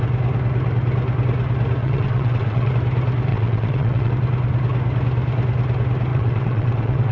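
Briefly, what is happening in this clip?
Tracked military vehicle's engine running steadily with a low hum.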